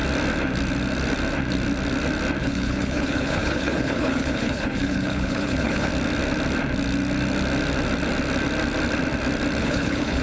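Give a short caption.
Garden tractor engine running loud and steady, heard close up from its hood.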